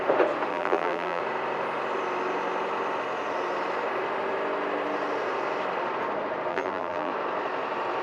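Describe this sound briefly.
John Deere 410 backhoe loader's engine running steadily just over idle while the hoe digs. Pitched notes in the machine's sound come and go as the boom and bucket are worked.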